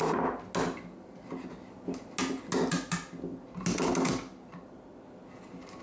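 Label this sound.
camping lantern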